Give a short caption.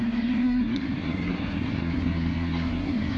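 Heavy rain falling on a vehicle's roof and windscreen, heard from inside the cabin, over the steady hum of its engine.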